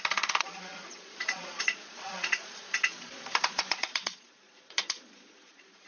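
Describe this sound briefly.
Pneumatic brad nailer firing into a wooden frame.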